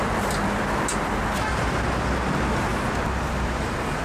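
Steady street traffic noise with a low rumble, and three short sharp clicks in the first two seconds.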